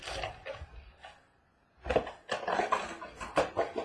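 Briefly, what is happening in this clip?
A cardboard Contenders Football hobby box being opened by hand and its card packs pulled out and set down on a tabletop: a run of crinkles, scrapes and light knocks.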